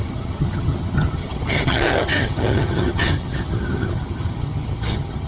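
A crying teenage boy's sobbing breaths and sniffs, picked up close by the handheld microphone he holds, coming in short irregular gasps with the biggest about two seconds in. Two low thumps about a second in.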